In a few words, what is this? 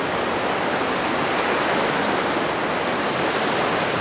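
ocean waves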